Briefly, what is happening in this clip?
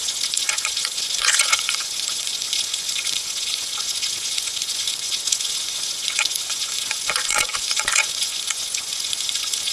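Underwater crackle heard through the water: a steady high, fine crackling hiss with scattered sharp clicks.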